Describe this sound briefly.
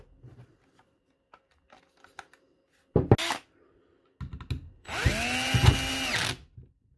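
Cordless DeWalt drill-driver running in five short bursts, each spinning up and winding down, driving the screws back into a DeWalt 18V battery pack's plastic casing.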